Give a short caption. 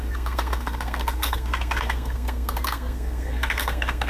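Computer keyboard typing: runs of quick key clicks in bursts with short pauses between them, over a steady low hum.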